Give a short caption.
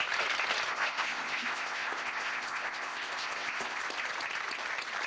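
Theatre audience applauding. A few scattered claps come first.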